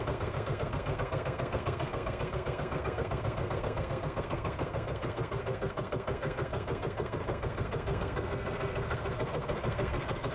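The engine of a motorised outrigger boat (bangka) running steadily at trolling speed.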